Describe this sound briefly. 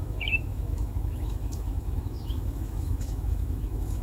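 Outdoor grassland ambience.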